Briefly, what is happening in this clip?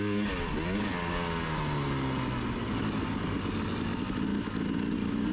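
Off-road motorcycle engine running hard, its pitch climbing and falling again and again with the throttle, with three sharp drops and climbs, over a steady rushing noise.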